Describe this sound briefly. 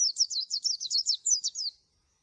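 White-eye (pleci) singing in repeated bouts of rapid, high twittering.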